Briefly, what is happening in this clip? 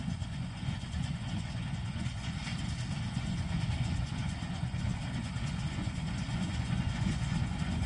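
An engine running steadily.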